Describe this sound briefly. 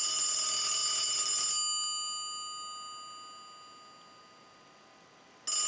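Brass elephant telephone's newly replaced bell ringing on a test ring signal.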